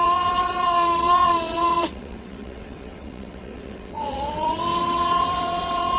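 Baby vocalizing in long, held calls at a nearly level pitch. The first call breaks off about one and a half seconds in, and a second starts close to four seconds in.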